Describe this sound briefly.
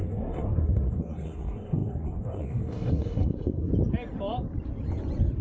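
Wind buffeting the microphone on an open boat at sea, a heavy uneven rumble with scattered knocks, under indistinct voices.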